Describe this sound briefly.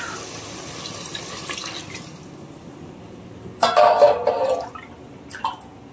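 Water scooped with a steel cup from a brass water pot and poured into a pressure cooker of gravy.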